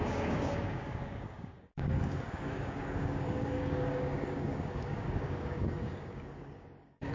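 Wind on the microphone over a steady low engine hum, dropping out to silence twice for a moment, a little over one and a half seconds in and near the end.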